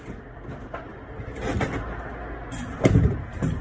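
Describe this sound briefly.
A few knocks and bumps.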